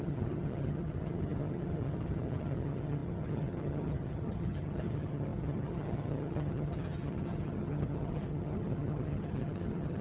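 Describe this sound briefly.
Steady low rumble of tyres and engine heard from inside a moving car, with a few faint ticks.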